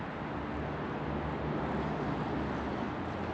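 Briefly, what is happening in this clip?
Narrow-gauge 2-6-2 steam locomotive and its train running, a steady rumble with a low hum underneath.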